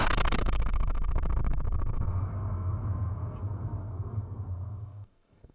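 TV programme title sting: a rising whoosh into a loud, deep rumbling boom that holds for about two seconds, then fades away over the next three.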